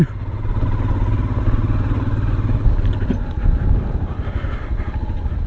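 Motorcycle engine running steadily at low road speed, a low rumble with faint road and wind noise.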